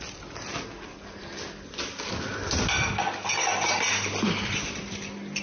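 Metal chain strap of a handbag clinking and rattling as the bag is carried, in a short run of clinks about halfway through.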